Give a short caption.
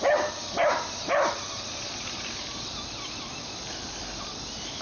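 Beagle barking: a few single barks.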